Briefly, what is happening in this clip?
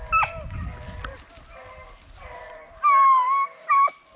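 A pack of beagles baying and barking, several dogs' voices overlapping in repeated short bawls and howls, as hounds give tongue while running a rabbit.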